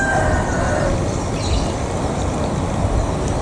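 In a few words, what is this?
rooster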